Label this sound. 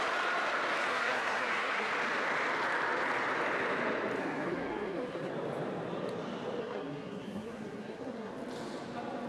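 applause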